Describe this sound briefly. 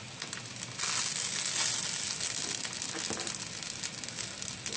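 Wingko dough patties sizzling and crackling on a hot grill pan.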